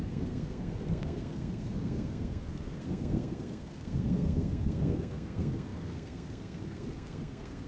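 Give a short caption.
Thunder rumbling again and again over steady rain.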